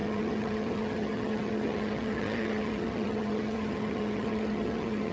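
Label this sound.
exhaust fan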